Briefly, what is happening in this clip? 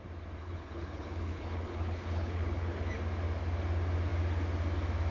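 Diesel freight locomotive approaching.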